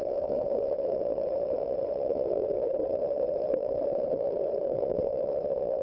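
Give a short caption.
Muffled underwater noise picked up by a submerged camera: a steady hum.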